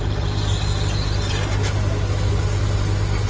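Hot air rework gun running over a circuit board: a steady low hum from its blower with a soft hiss of air, heating the board to work an IC.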